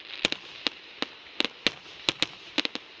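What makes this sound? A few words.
fireworks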